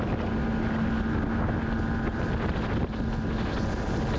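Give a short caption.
Outboard motor on a 1998 Ranger bass boat, running well on a freshly rebuilt carburetor and new spark plugs.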